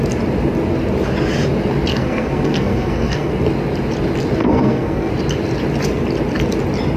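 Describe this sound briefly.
A person chewing a mouthful of rice and curry eaten by hand.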